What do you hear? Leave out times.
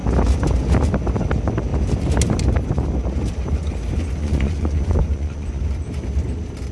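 Vehicle driving over a rough, rutted dirt road.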